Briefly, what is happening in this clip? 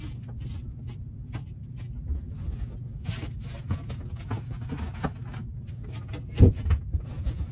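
Handling noises from refitting the sheet-metal front panel on an Aprilaire E100 dehumidifier cabinet.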